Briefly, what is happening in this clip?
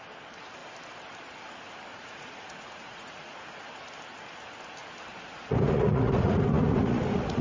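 Steady heavy rain falling.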